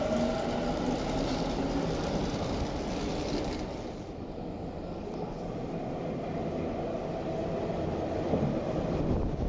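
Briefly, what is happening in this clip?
Tokyu 5050-4000 series electric train with a Hitachi IGBT VVVF inverter.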